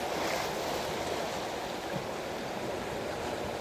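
Steady rush of sea waves washing, an even noise with no distinct strokes.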